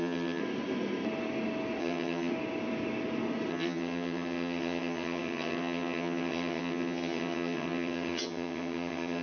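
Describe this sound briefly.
Hand hammer striking red-hot steel on an anvil.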